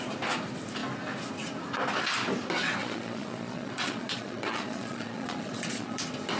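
Knife blade scraping and tapping on a plastic cutting board as raw fish cake paste is cut and shaped, in irregular clicks and short scrapes. A steady low hum runs underneath.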